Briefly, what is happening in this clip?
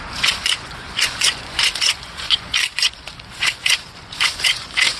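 Vintage Shear Magic three-blade grass and weed shears snipping grass, each squeeze of the handle closing the blades with a sharp click.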